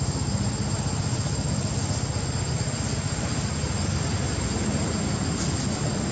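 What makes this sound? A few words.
insects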